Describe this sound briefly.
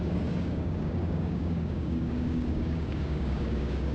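Charter fishing boat's engine running under way, with water rushing past the hull in its wake and wind on the microphone. The low engine note shifts now and then as the throttle changes.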